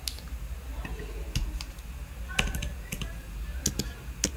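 Computer keyboard being typed on: scattered, irregular keystrokes while code is edited, over a low steady hum.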